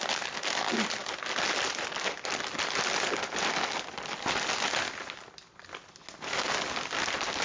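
A plastic poly mailer crinkling irregularly as it is pulled open and handled, with a short lull about five seconds in.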